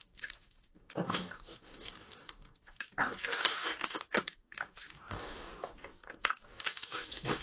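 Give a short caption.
A person eating spicy marinated raw crab (yangnyeom gejang) close to the microphones: irregular wet bites, sucks and slurps at the crab pieces, with crunches of shell.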